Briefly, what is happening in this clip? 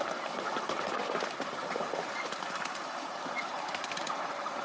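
Miniature railway train running on its track: a steady rolling noise of the wheels on the rails.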